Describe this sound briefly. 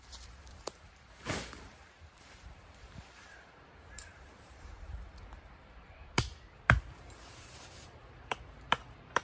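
A mallet knocking tent pegs into the ground.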